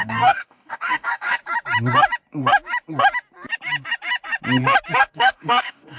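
Rapid goose honks and clucks, several a second and overlapping, many calls starting low and breaking up into a high note.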